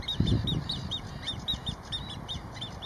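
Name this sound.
grebe chick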